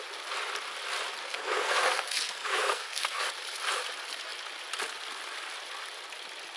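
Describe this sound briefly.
Water rushing steadily through a Royal high banker sluice while shovelfuls of creek gravel and stones are dumped into its hopper, rattling and clattering on the metal grizzly.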